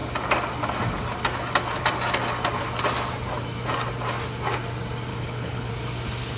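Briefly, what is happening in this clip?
Light metal clicks and ticks as a steel nose piece is handled and threaded by hand onto the quill of a Bridgeport mill head.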